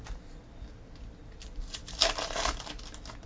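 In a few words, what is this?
card pack wrapper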